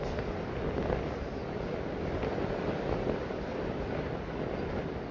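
Wind blowing across the microphone at height, a steady low rushing noise with small gusts.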